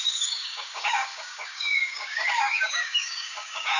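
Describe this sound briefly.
A flock of hens clucking.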